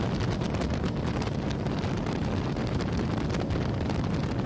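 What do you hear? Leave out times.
Jet boat engine running steadily at speed, with wind buffeting the microphone.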